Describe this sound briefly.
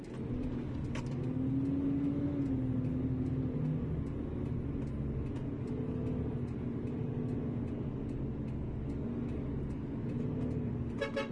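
Large truck's engine droning steadily as heard inside the cab while driving, its pitch shifting a little with speed.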